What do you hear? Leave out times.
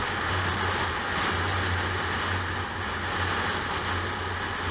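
A car driving on an open road, with a steady low engine and tyre drone.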